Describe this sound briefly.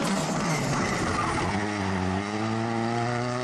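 Racing car engines running at high revs on a circuit.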